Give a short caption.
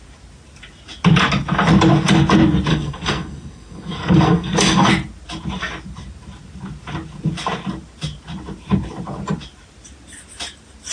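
Plastic Lego bricks being handled, slid and pressed together: clicks, scrapes and rattles in several bursts with quiet gaps between.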